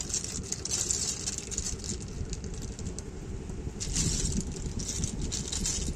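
A heap of wet snail shells clicking and rattling as a hand rakes and sifts through them: a quick, irregular clatter of small clicks, busiest again from about three and a half seconds in.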